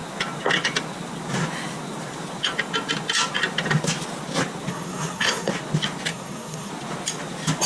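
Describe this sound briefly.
Hand wrench clicking and clinking on the front suspension's outer tie rod end: irregular sharp metallic ticks and taps, sometimes in quick runs, as a nut is worked by hand.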